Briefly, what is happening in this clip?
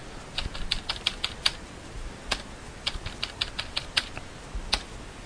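Computer keyboard being typed on: faint key clicks in quick runs of several strokes at a time, with short pauses between the runs, as the same characters are entered over and over.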